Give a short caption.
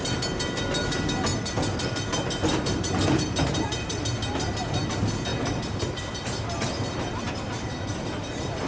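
A 15-inch gauge miniature train running, heard from on board: a steady rolling rumble of the cars on the rails, with frequent irregular clicks from the wheels over the track.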